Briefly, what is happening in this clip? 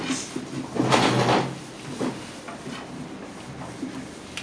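Thin wooden rolling pins rolling and knocking on wooden boards as lavash dough is rolled out: several longer rolling strokes and a few sharp taps.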